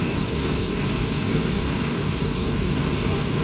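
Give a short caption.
Cobbler's finishing machine running steadily, its spinning abrasive cone scouring the edge of a leather patch held against it.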